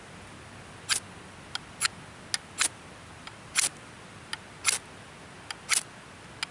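A ferro rod struck hard against the square spine of a Chris Caine Companion knife, 1075 high-carbon steel, in seven short, sharp scrapes about a second apart that throw sparks well. Lighter clicks come between the strokes as the rod is set back against the spine.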